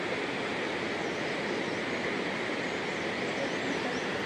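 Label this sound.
river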